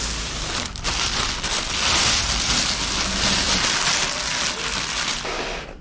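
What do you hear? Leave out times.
Thin plastic carrier bag crinkling and rustling as hands open it and pull it off the cardboard pizza boxes inside.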